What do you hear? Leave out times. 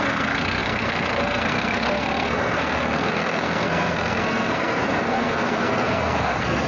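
Farm tractor's diesel engine running steadily as the tractor works its front loader in sand.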